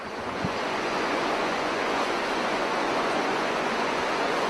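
Steady rushing of a flowing trout river, an even wash of water noise.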